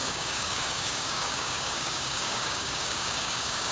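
Steady, even rushing noise of outdoor background ambience, with no distinct events.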